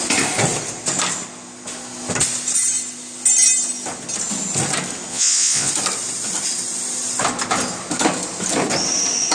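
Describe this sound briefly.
Automated headrest-rod transfer line running through its cycle: metal clacks and clanks of clamps, grippers and steel rods, with the hiss of air exhausting from the cylinders.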